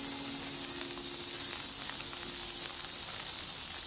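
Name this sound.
guitar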